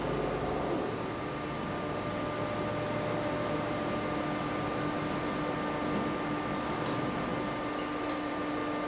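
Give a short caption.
A forklift engine runs steadily as it draws a tractor's final drive housing off the axle, its pitch shifting low now and then.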